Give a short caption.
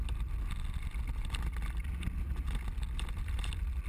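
Riding noise picked up by a GoPro HD Hero on a mountain bike descending a gravel forest trail: a steady, loud low rumble of wind buffeting and tyres rolling over the trail, with several sharp knocks as the bike hits bumps.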